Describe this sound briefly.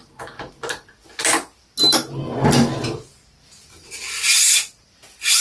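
Badminton racket being strung with Yonex BG80 string: clicks and knocks from the stringing machine and clamps.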